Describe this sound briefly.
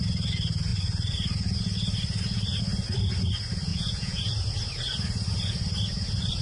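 A mating leopard pair growling low and steadily.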